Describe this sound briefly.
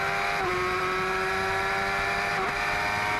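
Middleweight superbike engine running hard on track, its pitch climbing through each gear and dropping briefly at the gear changes.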